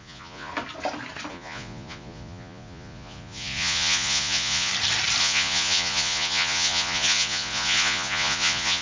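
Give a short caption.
Eggs frying in hot oil on a black iron griddle, a dense crackling sizzle with scattered pops.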